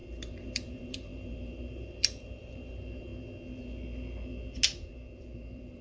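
Reese Weiland double-action hawkbill folder with a titanium framelock being closed and opened again. A few light metallic clicks come from the lock and blade being worked, then two sharp snaps, about two and four and a half seconds in, as the blade shuts and then springs open and locks.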